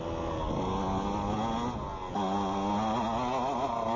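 KTM two-stroke dirt bike engine running under throttle while riding, its pitch rising and falling with the revs. The revs dip briefly about two seconds in, then climb again and rise sharply near the end.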